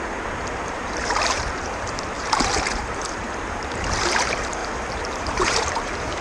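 Stream water running steadily, with four short splashes and sloshes a second or so apart as a gloved hand holds a tired rainbow trout in the current to revive it.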